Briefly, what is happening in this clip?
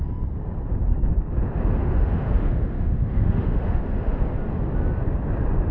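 Wind buffeting the microphone in flight under a paraglider, a heavy steady rumble.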